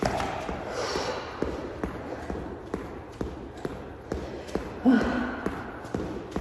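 Sneakers tapping and thudding on a rubber exercise mat in a steady rhythm of about two to three steps a second during mountain climbers, with hard breathing and a short grunt about five seconds in.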